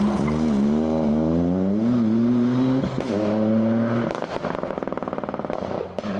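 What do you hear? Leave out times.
Rally cars at full throttle on a special stage, one after another, engines revving hard and climbing in pitch through the gears with quick drops at each upshift.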